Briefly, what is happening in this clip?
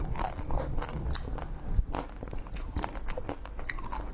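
Biting and crunching through the hard chocolate shell of an ice cream bar, a dense run of irregular sharp cracks and crackles mixed with chewing and wet mouth sounds, close to a clip-on microphone.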